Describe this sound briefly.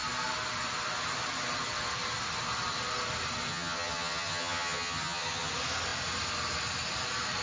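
Small toy quadcopter drone in flight, its propellers giving a steady whirring hiss.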